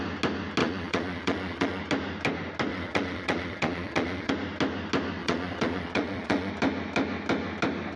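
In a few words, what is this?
hammer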